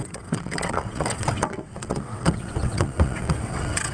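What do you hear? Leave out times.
An electric trolling motor on a small fishing boat runs with a steady low hum.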